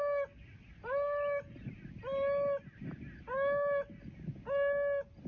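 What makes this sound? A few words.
wild dog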